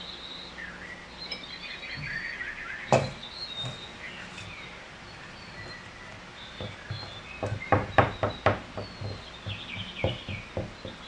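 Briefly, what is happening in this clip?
A fork docking pizza dough.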